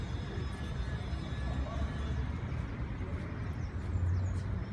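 Outdoor city ambience: a steady low rumble of traffic on a nearby street, with faint distant voices.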